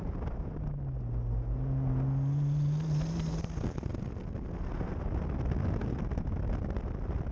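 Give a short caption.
Toyota Corolla AE86 GT-S's twin-cam four-cylinder engine under hard acceleration on an autocross run.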